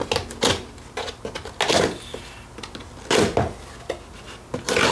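Small cardboard parcel being cut and opened on a workbench: scattered scrapes, rustles and knocks, with a short cutting or tearing sound about two seconds in.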